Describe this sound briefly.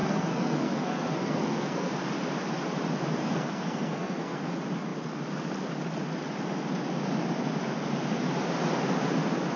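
Surf breaking and washing up the beach, with wind buffeting the microphone.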